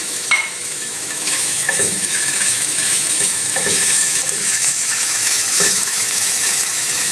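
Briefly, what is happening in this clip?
Garlic-ginger paste sizzling steadily as it fries in hot oil in a frying pan, stirred with a wooden spatula.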